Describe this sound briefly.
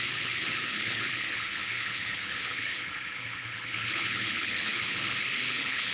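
Can-Am ATVs wading up a shallow stream: engines running at steady throttle under a dense hiss of water splashing and churning around the wheels.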